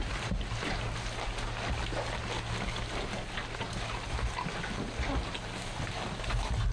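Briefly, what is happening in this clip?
Goats pulling at and chewing fresh-cut grass at a feeder: continuous rustling and crackling of the grass with many small crunching clicks, over low rumbling thumps on the microphone.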